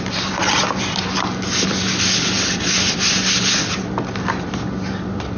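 Hands rubbing and pressing over a closed paper journal page to press wet acrylic paint onto the facing page: a run of irregular dry swishing strokes, easing off about three and a half seconds in.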